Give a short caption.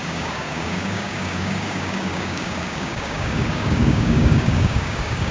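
Steady rain falling, an even hiss.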